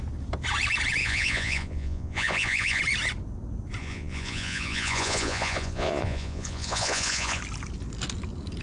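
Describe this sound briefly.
Steady low rumble of water and air around a small boat.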